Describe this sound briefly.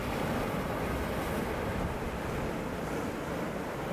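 Sea surf breaking against shoreline rocks and washing back.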